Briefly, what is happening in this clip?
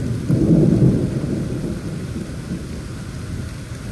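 Steady rain with rolling thunder.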